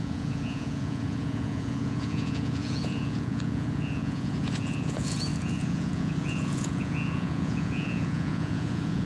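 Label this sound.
rail motor car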